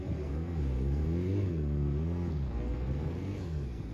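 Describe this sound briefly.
Sport motorcycle engine revving up and down as the rider works the throttle through stunt riding.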